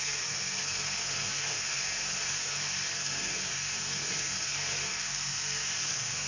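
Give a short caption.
Handheld electric whisk (a stick blender with a whisk attachment) running steadily while it whisks chocolate cake batter in a stainless steel bowl: a continuous high-pitched motor whine with a low hum beneath.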